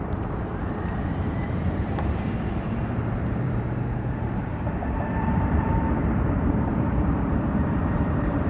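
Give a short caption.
The three jet engines of a McDonnell Douglas MD-11F freighter at taxi power as it rolls by.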